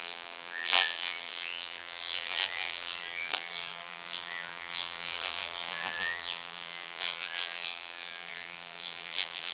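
Small birds chirping in short, scattered calls, with a few soft knocks and rustles from hands handling a plastic pot and potting mix.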